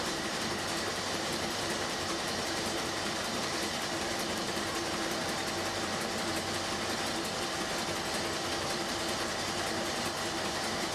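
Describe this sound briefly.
Werkspoor 2100 hp four-stroke inline marine diesel engine running steadily, heard up close beside its rocker arms and valve gear: a loud, even mechanical din with a few steady tones in it.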